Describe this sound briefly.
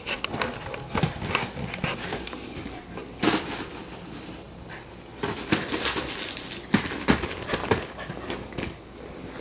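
A seven-week-old goldendoodle puppy moving and pawing on a fleece blanket laid over a plastic tarp: soft rustling and crinkling with small clicks and pats, in irregular bursts.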